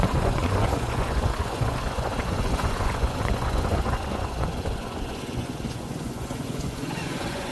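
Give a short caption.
Steady vehicle engine and road noise.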